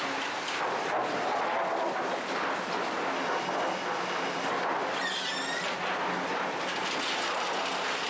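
Sawmill lumber stacking machine running, a steady dense mechanical noise as sawn boards are conveyed and stacked. A brief high, wavering squeal comes about five seconds in.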